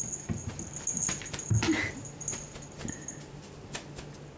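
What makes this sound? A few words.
cat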